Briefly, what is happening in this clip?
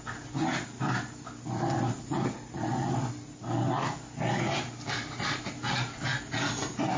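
American Bully puppy growling and panting in play while tugging on a toy, in short irregular bursts.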